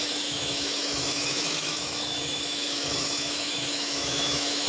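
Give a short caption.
Electric hand mixer running steadily, its beaters churning thick cake batter as flour is worked in. The motor whine holds one even pitch throughout.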